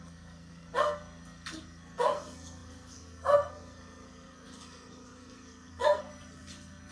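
A dog barking in short single barks, four loud ones spaced one to two and a half seconds apart, with a couple of softer ones between them, over a steady low hum.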